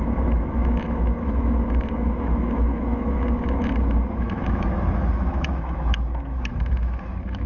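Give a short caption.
Wind buffeting the microphone of a bicycle-mounted camera, with the steady rush of bicycle tyres rolling on tarmac.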